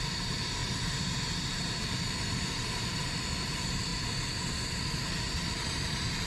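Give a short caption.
Brazing torch flame burning steadily with an even hiss as it heats a crimped copper refrigerant pipe stub for brazing it shut.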